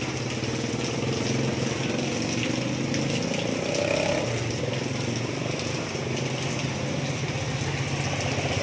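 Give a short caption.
Steady rain falling on wet pavement and roofs.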